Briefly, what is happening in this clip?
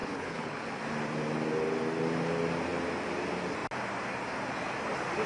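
Highway traffic: a steady rush of tyres and engines from cars passing at speed on a toll road.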